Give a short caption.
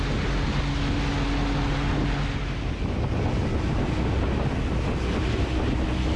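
Outboard motor of a small fishing boat running under way, with water rushing along the hull and wind buffeting the microphone.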